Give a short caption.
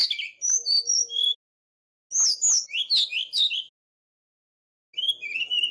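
Male brown-chested jungle flycatcher (sikatan rimba dada coklat) singing.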